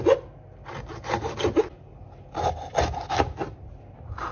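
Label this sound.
kitchen knife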